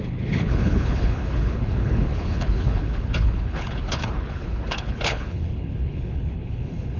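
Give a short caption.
Blizzard-force wind buffeting the microphone.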